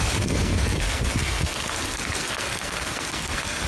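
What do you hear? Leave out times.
Floodwater rushing and splashing as it pours over rock and streams across a dirt trail.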